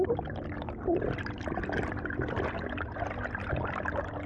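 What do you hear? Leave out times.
Underwater water noise around a diver's camera.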